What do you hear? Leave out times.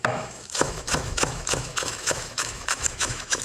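Chef's knife chopping scallions on a wooden cutting board.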